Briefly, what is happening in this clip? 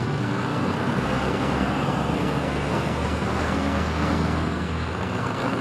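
Cummins 5.9 diesel engine of a school bus running steadily while the bus drives, the engine warmed up.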